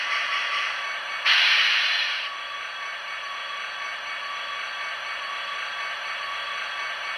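Sound decoder of an HO-scale Santa Fe EMD SD45-2 model locomotive playing a steady diesel idle through its small onboard speaker, with a loud burst of air hiss about one and a half seconds in that lasts about a second.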